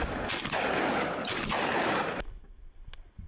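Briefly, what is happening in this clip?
Loud wind buffeting the microphone.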